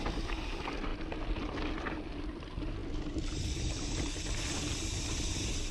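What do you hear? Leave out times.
Intense Sniper mountain bike coasting down a dry, loose dirt trail, heard from the onboard camera: tyre and trail noise over the dusty ground, with rattling from the bike and the rear hub ticking as it freewheels. A hiss swells up several times along the way.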